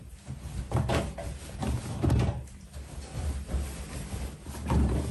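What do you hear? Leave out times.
Towels and kitchen cloths being dropped by hand into the drum of a top-loading washing machine: cloth rustling and a handful of soft thuds.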